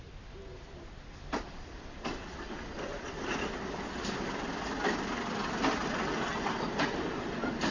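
Diesel multiple unit train running into a station on jointed track, its wheels clicking over the rail joints as it draws nearer. The rumble grows fuller about three and a half seconds in.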